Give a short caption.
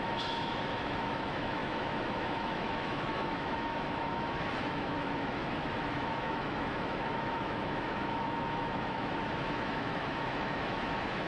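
Machinery of a rice extruder production line running with a loud, steady drone and a constant whine, broken by a few short hisses.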